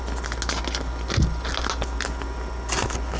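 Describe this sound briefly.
Trading cards being handled and laid down on a table: soft rustling and light clicks.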